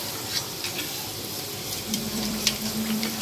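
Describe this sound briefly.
Bread gulab jamun balls deep-frying in oil in a kadhai: a steady sizzle with scattered small pops and crackles. A low steady hum comes and goes underneath.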